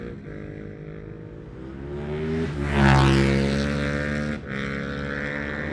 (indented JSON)
{
  "title": "Jacksons Ln, Scarborough, UK - olivers mount road racing 2021 ...",
  "date": "2021-05-22 10:32:00",
  "description": "bob smith spring cup ... twins group B practice ... luhd pm-01 mics to zoom h5 ...",
  "latitude": "54.27",
  "longitude": "-0.41",
  "altitude": "144",
  "timezone": "Europe/London"
}